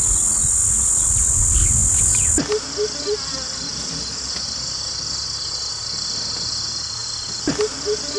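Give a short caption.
A dense, high-pitched insect chorus.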